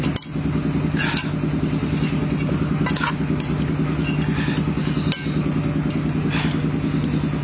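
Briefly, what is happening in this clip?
A steady low motor drone runs throughout, like an engine running nearby.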